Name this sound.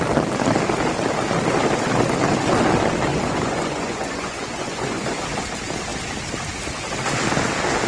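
rain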